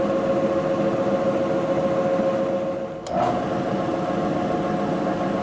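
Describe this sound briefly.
Milling machine spindle running with a steady whine while drilling a hole for a 3/8-16 tap.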